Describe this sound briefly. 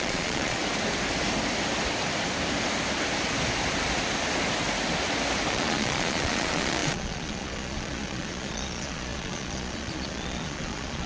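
Steady outdoor background hiss with no clear single source.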